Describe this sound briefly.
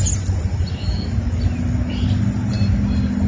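Outdoor ambience with small birds chirping in quick runs of short chirps over a low steady rumble.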